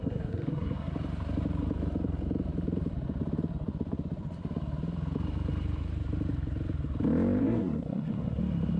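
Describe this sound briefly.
A vehicle engine running steadily.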